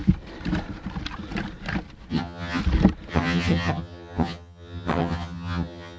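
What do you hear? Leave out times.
Split firewood knocking and clattering as pieces are pulled off a log round, with sharp wooden cracks where the Leveraxe splitting axe strikes the wood and splits off more pieces, several times.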